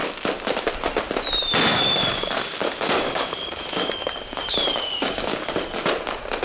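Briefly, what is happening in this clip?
Fireworks display: a steady run of bangs and crackling bursts. High whistles slide down in pitch several times.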